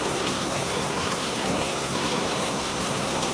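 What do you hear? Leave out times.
Steady rain falling and splashing, an even hiss with a few sharper drop ticks scattered through it.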